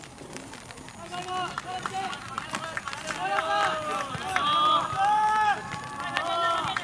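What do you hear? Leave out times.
Several young male voices shouting short, high calls across a football pitch.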